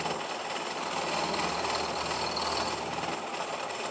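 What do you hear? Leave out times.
Dore Westbury milling machine running with a ball-nose cutter milling a radius into the corners of a brass crank disc, a steady cutting noise.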